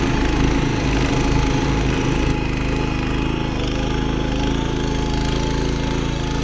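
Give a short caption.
Small air-cooled petrol engine of a walk-behind power tiller running steadily under load while its rotary tines churn soil. Its note and loudness shift abruptly a few times.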